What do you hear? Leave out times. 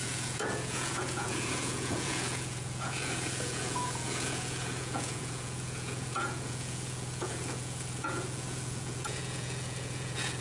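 Food sizzling and frying in a pan, with scattered clicks of a utensil, over a steady low hum.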